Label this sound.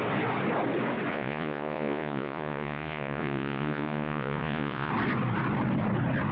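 aircraft engine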